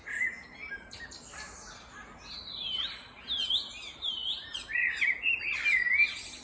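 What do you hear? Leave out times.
Several woodland songbirds singing at once, unseen in the canopy: repeated chirping phrases and quick high trills overlapping one another.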